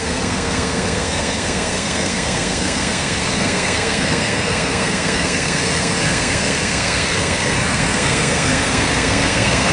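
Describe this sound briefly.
Narrow-gauge diesel locomotive running as it pulls slowly toward the listener.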